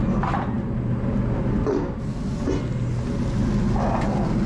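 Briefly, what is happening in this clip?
Food frying and sizzling on a restaurant cook line, with utensils and pans clinking and scraping in scattered knocks, over a steady low hum.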